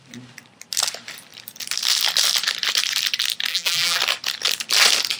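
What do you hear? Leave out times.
Foil baseball card pack wrapper crinkling and tearing as it is opened.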